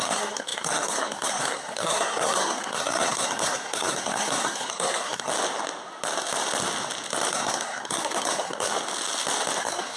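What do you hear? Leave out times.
Aerial fireworks bursting overhead in rapid, continuous volleys of bangs and crackles, with a few brief lulls.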